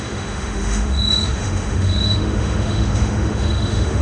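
A high-speed traction elevator cab descending at about 700 feet per minute, with a low rumble and rush that grows about a second in as the car picks up speed, then holds steady. Faint short high beeps repeat somewhat less than a second apart.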